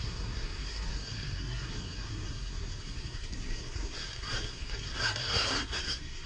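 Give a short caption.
Honda ATV engine running at low speed as the quad is ridden slowly over dirt trails.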